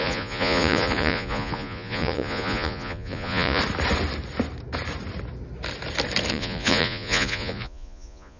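Close-up rustling and crinkling of clothes and bag fabric as hands stuff clothing into a bag, with many small crackles and light knocks. It stops suddenly about seven and a half seconds in, leaving a much quieter room.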